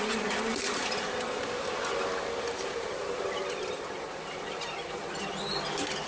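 Aluminium rods and plastic clamps of a Yagi TV antenna knocking and clicking as it is handled on a wooden table: one sharp knock about half a second in, a few lighter clicks near the end, over a steady faint hum.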